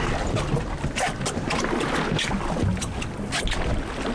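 Wind on the microphone and water sloshing against a small fishing boat's hull, with scattered short knocks and splashes.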